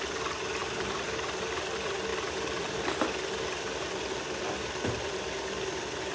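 KitchenAid stand mixer running at a steady speed, its wire whip beating heavy whipping cream in the steel bowl. There is a light tap about two and a half seconds in.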